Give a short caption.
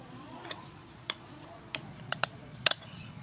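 Metal spoon clinking against a white ceramic bowl while stirring and pressing soaked tamarind pulp in water.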